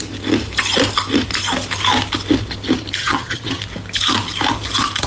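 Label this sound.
ice eating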